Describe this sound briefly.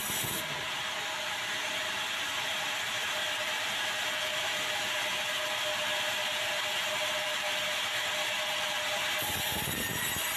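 Sawmill saw cutting through a squared beam of hard, dry bengkirai (yellow balau) timber: a steady high-pitched whine over the rasping noise of the cut, with small changes as the timber is fed through.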